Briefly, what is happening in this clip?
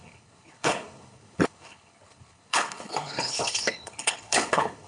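Short axe chopping and splitting firewood on a stump chopping block: about eight sharp wooden chops at irregular intervals.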